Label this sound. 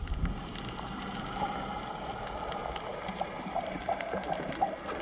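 water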